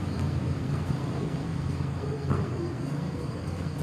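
Crickets chirping steadily over a low background hum and faint voices, with one sharp hit about two and a half seconds in, a volleyball being struck.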